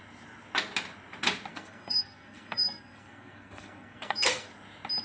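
Nuve NB5 water bath's blue push-knob controller being pressed and turned: a string of sharp clicks, the loudest about four seconds in, with four short high beeps from the controller as the settings are entered.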